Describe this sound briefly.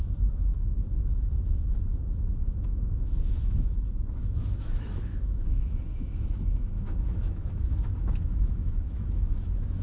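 Honda Ridgeline pickup driving over muddy ground: a steady low rumble of engine and tyres.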